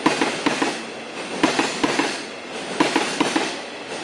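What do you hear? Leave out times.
Freight train passing close by.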